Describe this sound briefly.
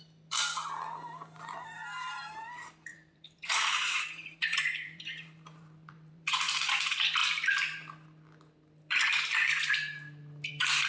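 Slime being squeezed out of the cut neck of a water balloon into a glass dish.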